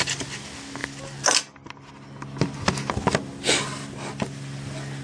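Handling noise of a camera being moved and set in place: a sharp knock about one and a half seconds in, then a quick cluster of clicks and a brief rustle, over a steady low hum.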